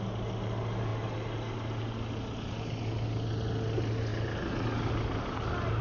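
Cyrusher Ranger fat-tyre e-bike riding along: a steady low drone with a rushing noise over it.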